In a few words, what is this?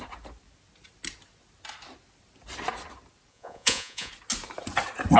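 dog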